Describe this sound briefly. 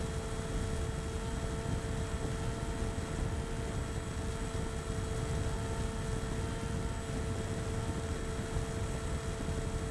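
RC model airplane's motor and propeller running at a steady throttle in flight, a constant pitched hum with fainter higher tones. Heavy wind rush over the onboard camera's microphone.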